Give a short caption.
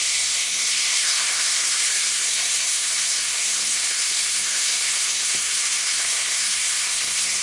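Paprika-marinated steaks sizzling on the hot ribbed plates of a Tefal OptiGrill contact grill set to searing, a steady high hiss as the meat is laid down.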